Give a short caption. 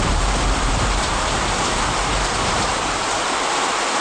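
Steady rain falling.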